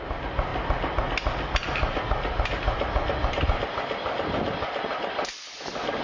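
Forge workshop machinery making a fast, rhythmic mechanical clatter of heavy low thumps, with a few sharp metal strikes, easing off about three and a half seconds in to a steadier machine noise.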